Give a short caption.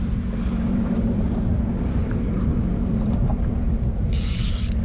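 Jetski engine running steadily.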